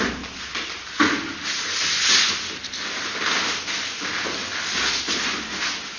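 Rustling and scuffing of clothing and bodies as two men grapple in an arm-lock hold, with a sharp knock about a second in.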